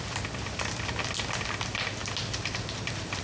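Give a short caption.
Soft butter worked with a silicone spatula in a glass bowl: sticky squelches and scrapes.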